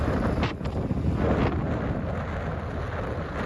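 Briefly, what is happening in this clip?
Steady, loud wind rush buffeting the microphone of a moving vehicle, with no clear engine tone standing out.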